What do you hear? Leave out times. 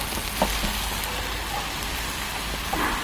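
Liver, potatoes and peppers sizzling on a sac griddle over charcoal, with a metal spatula scraping and clinking on the griddle now and then as the food is scooped off.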